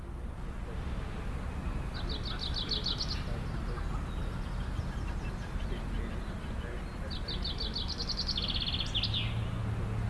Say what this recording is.
Soundscapes > Nature
Cardiff - Stone Circle, Bute Park 01
City, urban